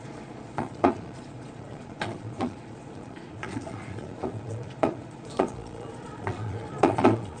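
Utensil stirring cooking bottle-gourd mash in a pan, knocking against the pan in about a dozen sharp clicks, often in pairs, over a faint low hum.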